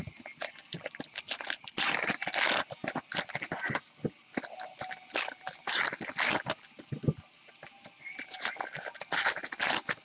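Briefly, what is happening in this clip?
Foil trading-card pack wrappers being torn open and crinkled by hand, in several bursts of crackling with short pauses between.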